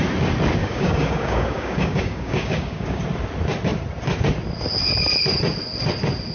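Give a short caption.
EF81 electric locomotive and the Twilight Express sleeper cars pulling into the station past close by.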